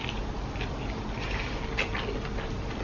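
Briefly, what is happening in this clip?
A person biting into and chewing a soft-bun burger sandwich close to the microphone: irregular small mouth clicks and chewing noises.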